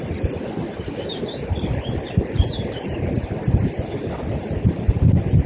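A steady high-pitched insect drone, with a few faint short chirps, over scattered low thumps, the strongest about five seconds in.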